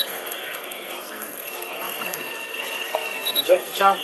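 Metal tongs clinking lightly against a disposable instant grill's wire rack, a brief pair of clinks near the start and another near the end, over quiet voices.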